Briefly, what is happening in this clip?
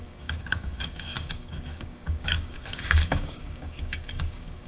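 Scattered faint clicks and taps of hard plastic parts being handled as a front shock is fitted to the shock tower of a Traxxas Slash kit's front suspension.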